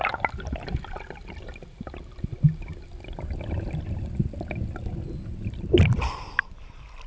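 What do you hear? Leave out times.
Underwater water noise heard through a diving camera during a free-dive ascent: a steady low rumble of moving water.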